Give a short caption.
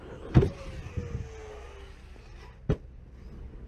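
Arrma Notorious 6S brushless electric RC stunt truck running over rough dirt, its motor whining up and down with the throttle. About five sharp knocks are heard as it lands jumps, and a falling whine follows the two biggest knocks.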